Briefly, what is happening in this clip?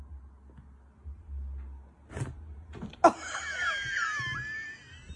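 Cats yowling at each other, loud and high. A few sharp clicks follow.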